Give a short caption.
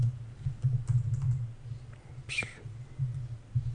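Computer keyboard typing: scattered key clicks in short runs, over a low hum.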